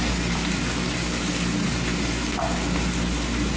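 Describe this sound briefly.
Brown sauce (salsa española) sizzling in a hot frying pan on a gas burner as it is scraped from a bowl and stirred in with a silicone spatula.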